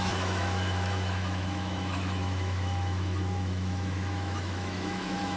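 A machine engine running steadily at a constant speed, a low drone with an even level.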